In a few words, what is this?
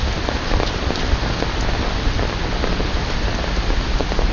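rain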